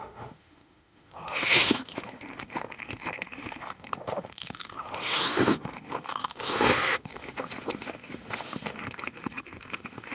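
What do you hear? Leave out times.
A person eating oven-baked cheese spaghetti close to the microphone.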